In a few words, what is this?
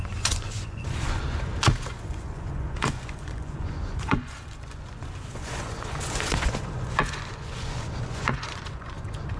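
wood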